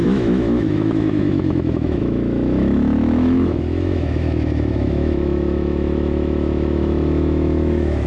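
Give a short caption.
Kawasaki KFX400 quad's single-cylinder four-stroke engine running under way.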